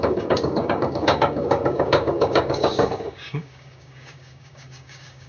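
The firewall's circuit board and its steel tray being picked up and handled: a dense run of quick clicking and rustling that ends with a soft knock a little over three seconds in. After that there is only a faint low hum.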